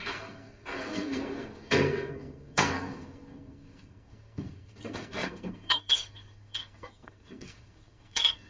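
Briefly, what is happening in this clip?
Glass and metal dishes clinking and knocking together.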